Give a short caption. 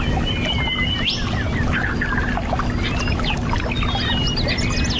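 Many birds chirping and singing at once, with rapid repeated trills and sharp calls overlapping without a break, over a steady rush of water and a faint low hum.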